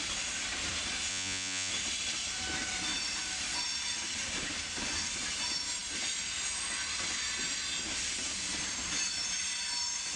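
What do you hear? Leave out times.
Freight train of open gondola wagons rolling past: a steady rumble and clatter of steel wheels on the rails, with high-pitched squealing tones from the wheels.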